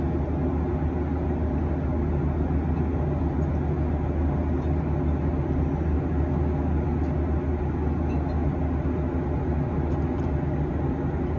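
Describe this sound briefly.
Steady cabin noise of a Boeing 737-800 at cruising altitude: the low hum of its CFM56-7B turbofan engines blended with airflow rushing past the fuselage, heard from inside the cabin at a window seat.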